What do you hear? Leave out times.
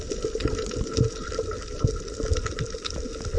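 Water sloshing and gurgling around the camera, with many scattered sharp clicks and knocks over a faint steady hum.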